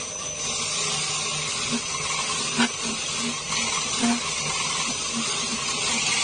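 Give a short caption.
Wood lathe spinning a turned wooden vessel while a hollowing tool scrapes its inside: a steady scraping hiss with a thin high tone.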